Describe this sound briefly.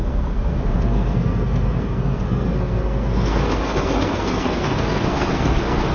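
Semi truck engine running with a steady low drone and a few rattling clicks.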